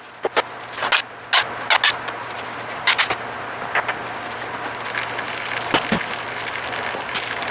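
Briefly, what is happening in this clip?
Sharp metal-on-metal hammer and tool strikes on a 1952 MG TD engine while a socket is pounded onto its rounded-off oil drain plug. Scattered single knocks come first.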